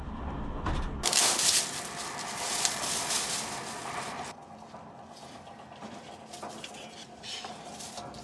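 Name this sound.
plastic bag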